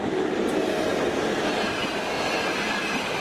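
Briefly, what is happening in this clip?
A 2ES4K electric locomotive hauling a passenger train passes close by at speed.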